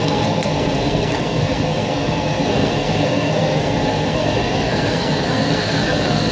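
Steady sizzling hiss of hot oil in a frying pan on a gas stove, with a few small pops.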